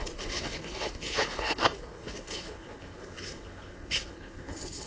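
Electric fly-swatter racket swung through the air again and again: several quick swishes, with a sharp crack about two seconds in.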